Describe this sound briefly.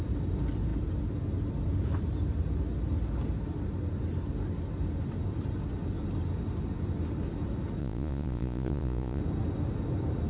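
Jet airliner engines at takeoff thrust, heard inside the passenger cabin as a steady, loud rumble.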